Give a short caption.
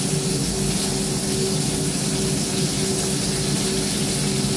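Kitchen range hood extractor fan running steadily: an even whooshing with a low, constant motor hum.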